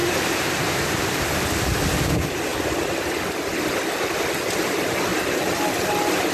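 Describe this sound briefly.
Heavy rain pouring steadily, an even hiss of rain falling on the road and roofs.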